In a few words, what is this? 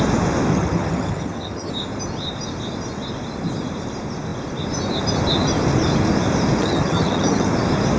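siskin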